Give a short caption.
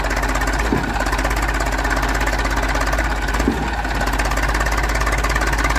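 Eicher 380 tractor's diesel engine running hard under heavy load, stuck in deep mud.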